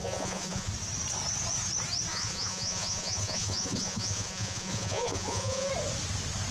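A bird singing a quick run of about a dozen short, high, falling chirps, roughly four a second, over steady low background noise. Near the end a brief wavering call, lower in pitch, is heard once.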